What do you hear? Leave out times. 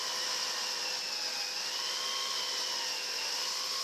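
Festool Kapex miter saw and Festool CT dust extractor running together while the saw cuts a thick maple block, a steady loud machine noise.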